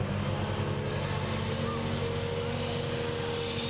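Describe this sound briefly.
Modified diesel pickup running flat out under heavy load as it drags a pulling sled.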